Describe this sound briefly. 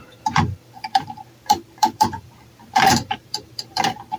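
Kinetic pendulum desk toy swinging.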